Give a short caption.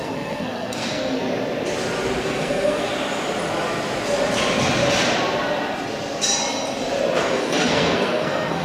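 Indistinct background voices in a large echoing hall, with a few sharp knocks.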